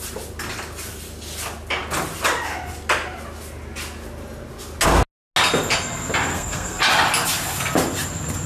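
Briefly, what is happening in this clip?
A wooden door being handled: the handle and lock click.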